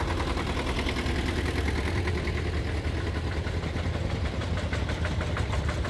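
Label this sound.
tractor engine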